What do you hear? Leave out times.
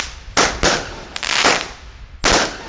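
A 16-shot firework cake ('Desert At Night', Fireworks Specials) firing.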